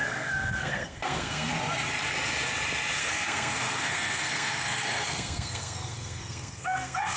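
Outdoor rural background with a steady hiss and a sharp click a little over half a second in; near the end a rooster crows.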